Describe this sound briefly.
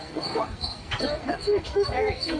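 People talking beside an animal pen.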